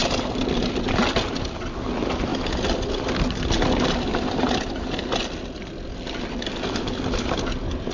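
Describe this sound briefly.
Trek Marlin 7 hardtail mountain bike riding a dirt singletrack: knobby tyres rolling over dirt and roots, with frequent rattles and clatters from the bike over bumps.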